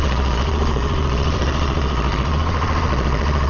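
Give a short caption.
A sailboat's inboard diesel engine running steadily, motoring the boat through a windless calm: a low, even drone with a fast, regular beat.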